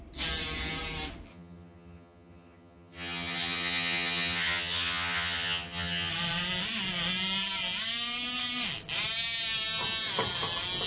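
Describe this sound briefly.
Small 3V DC motor of a 3D-printed mini torpedo spinning its little propeller: a short burst.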